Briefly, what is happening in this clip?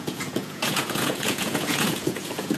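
Hollow plastic ball-pit balls clacking and rustling against each other as animals roll and play in them.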